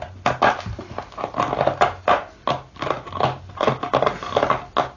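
A dog chewing and pawing a plastic water bottle: the thin plastic crackles and crunches in irregular sharp snaps several times a second, with the loudest crunch about two seconds in.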